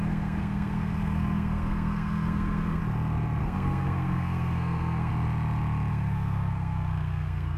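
Ducati Panigale 1299S sportbike's L-twin engine pulling hard at speed through curves, heard onboard with wind rush over the microphone. The engine note shifts about two and a half seconds in, then settles again.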